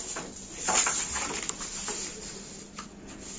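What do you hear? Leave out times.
Chart-paper circles rustling and sliding against each other as they are handled and stacked, with a few soft taps.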